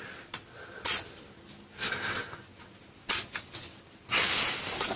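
Foam darts being pushed into a clear plastic blaster magazine by hand: a few soft, separate plastic clicks, then a brief rustle near the end.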